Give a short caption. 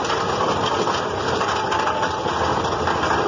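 Big Thunder Mountain Railroad mine-train roller coaster heard from a rider's seat, running along its track with a steady rumble and dense rattling clatter.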